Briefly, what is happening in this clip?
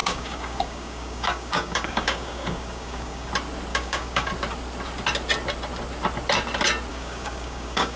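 Irregular sharp metal clicks and taps, some in quick clusters, from a Phillips screwdriver working the screws of a server's CPU heat sink as it is loosened and lifted off.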